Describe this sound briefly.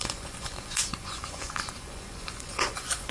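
Plastic lip-gloss tubes being handled and laid into a glass dish, clicking against each other and tapping on the glass. The sharp clicks and knocks come in two clusters.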